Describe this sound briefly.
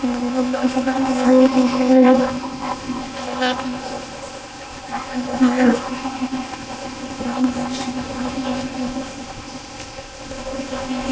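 Honeybees buzzing as they fly in and out of a flower gathering pollen.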